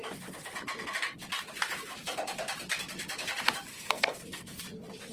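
A few scattered, irregular hammer knocks on the wooden planks of the concrete slab formwork.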